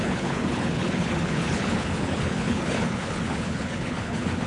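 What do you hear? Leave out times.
Intermodal freight train, its wagons loaded with road trailers, rolling steadily past: an even rumble of wheels on rails.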